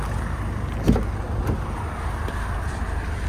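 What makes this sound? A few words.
car door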